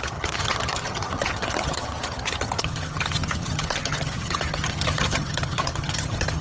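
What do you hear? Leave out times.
A knife carving dry wood: a run of small cuts and clicks over a low steady hum.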